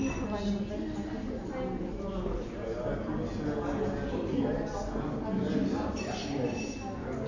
cologne, stadtgarten, atelier kaler
vernissagepublikum im ateier von m.kaler
stereofeldaufnahmen im september 07 nachmittags
project: klang raum garten/ sound in public spaces - in & outdoor nearfield recordings
2 May